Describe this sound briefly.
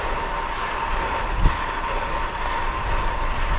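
Wind rushing over the microphone and city traffic while riding a fixed-gear bicycle through the streets, with a steady high hum.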